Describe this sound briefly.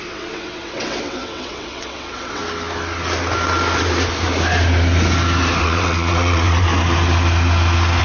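Small electric blower fan in the base of an inflatable yard decoration running steadily.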